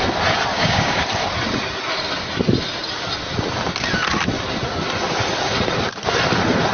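Small steam locomotive working under steam close by: a loud, rough rush of exhaust and escaping steam with irregular low surges.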